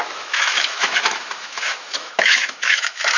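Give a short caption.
Steel trowel scraping and packing mortar into the gaps of a rubble-stone wall, in quick repeated strokes broken by short pauses.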